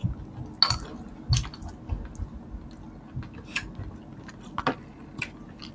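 Close-miked chewing and wet mouth sounds of people eating, broken by scattered short, sharp clicks.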